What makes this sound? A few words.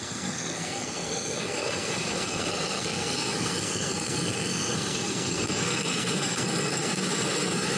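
brazing torch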